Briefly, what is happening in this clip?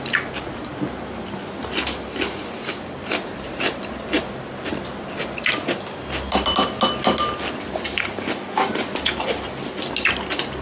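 Close-up chewing and crunching of crunchy food, with scattered small crisp clicks.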